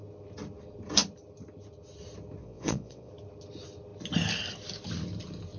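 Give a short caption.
Pipe and lighter handling: a few small clicks and a breathy draw.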